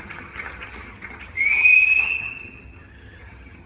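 Audience clapping for a graduate, then about one and a half seconds in one loud, shrill whistle, rising slightly in pitch and held for over a second; the clapping thins out after it.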